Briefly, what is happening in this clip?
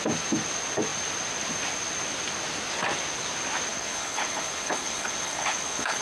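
Hammering on a rough-sawn timber frame.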